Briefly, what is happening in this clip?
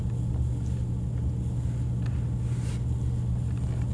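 Steady low electrical or motor hum.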